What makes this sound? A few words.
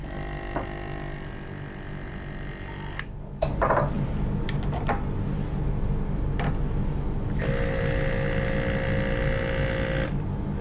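pipette controller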